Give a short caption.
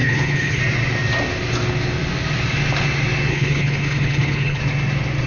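Steady low machinery hum in a dry-cleaning shop.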